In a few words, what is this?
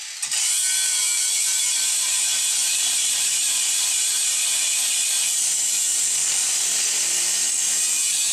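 angle grinder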